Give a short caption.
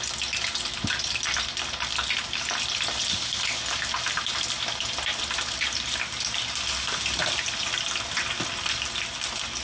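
Battered potato wedges deep-frying in hot oil in a skillet, a dense sizzle and crackle.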